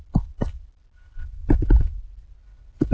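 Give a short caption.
Stylus on a tablet screen.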